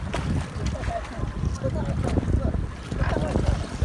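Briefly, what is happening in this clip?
Wind buffeting the microphone over open sea, a fluctuating low rumble.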